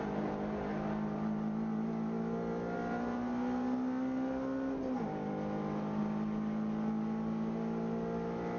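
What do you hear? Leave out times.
Honda Civic race car's engine heard from inside the cabin under hard acceleration.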